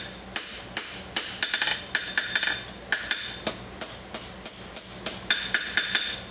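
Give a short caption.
Blacksmith's hammer forging a red-hot steel tong jaw on an anvil.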